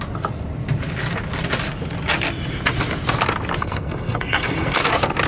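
Someone rummaging for lost papers: faint, scattered rustling and light clicks of things being handled, with a louder bit of rustling near the end.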